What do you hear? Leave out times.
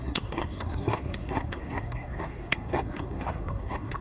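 Close-up chewing and lip-smacking while eating raw shrimp salad with lettuce and chili.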